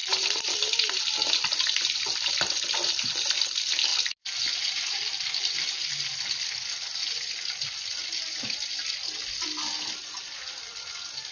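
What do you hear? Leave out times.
Hot oil sizzling steadily in a wok as whole fish fry, with occasional scrapes of a metal spatula against the pan.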